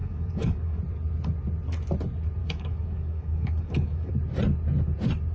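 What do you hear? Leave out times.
Plastic clicks and knocks as a Bosch 18 V battery pack is handled and slid onto its charger: a dozen or so irregular sharp clicks.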